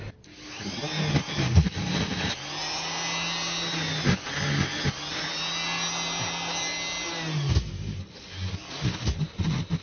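Electric straight grinder with a burr carving olive wood. It runs unevenly at first, then steadily for about five seconds, and breaks into short bumps and scrapes near the end.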